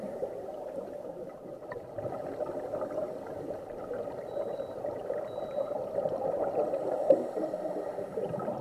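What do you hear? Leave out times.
Bubbling and gurgling heard underwater, typical of a scuba diver's exhaled air bubbles. It swells and falls irregularly.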